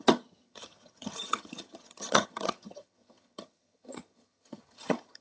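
A thin plastic bag liner crinkling and rustling, with several sharp clicks and knocks of the vacuum's plastic housing being handled. Irregular, with no motor running.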